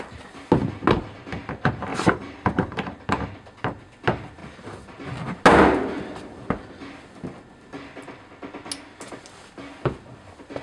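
A claw hammer clicks and knocks against a Henry vacuum's caster shaft and plastic body as it is fitted and levered. About five seconds in comes one loud, sharp crack with a short ringing tail: the sudden jolt on the hammer used to pop the broken caster out.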